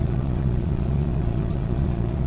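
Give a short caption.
Running sound of a KiHa 182-501 diesel railcar heard inside its passenger saloon: the car's high-output DML30HSJ diesel engine drones steadily under the floor over the rumble of the wheels on the track.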